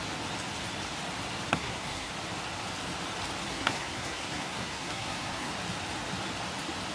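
Steady rain-like hiss, with two light clicks about two seconds apart.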